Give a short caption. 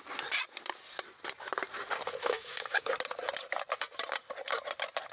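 Knife blade sawing around the base of a thin metal drink can.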